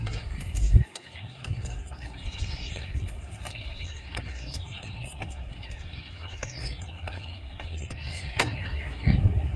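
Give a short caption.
Scattered clicks and knocks of a butter knife prying a Lippert screwless window frame loose in a camper door, over a steady low outdoor rumble.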